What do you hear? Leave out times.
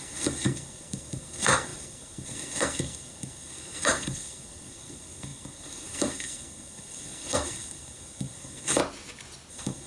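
A knife slicing a solid Lush bubble bar into thin, crumbly slices on a wooden board.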